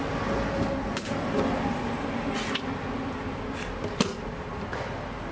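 A few sharp plastic clicks and knocks as a laptop's empty plastic keyboard top case is handled and set down on a workbench, over steady background noise.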